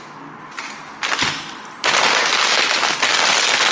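Grocery packaging crinkling and rustling as it is handled: a brief rustle a little over half a second in, then loud, continuous crinkling from about one and a half seconds in.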